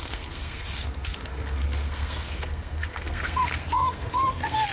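Young puppies whimpering: a few short, high whines in the second half, one falling away near the end, over a steady low rumble.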